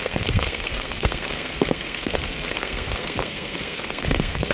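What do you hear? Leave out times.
Rain falling steadily: a constant hiss with many individual drops tapping close by, some of them heavier thuds.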